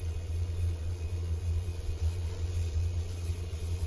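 Pressure washer running while its jet sprays a truck's front wheel: a steady low rumble with a constant hum over it.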